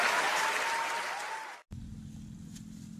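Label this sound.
applause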